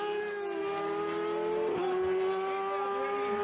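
600 cc inline-four sport-bike engines, a Yamaha R6 and a Honda CBR600RR, accelerating at full throttle off a drag-race start. The high engine note climbs within each gear and drops sharply at each upshift, about every two seconds.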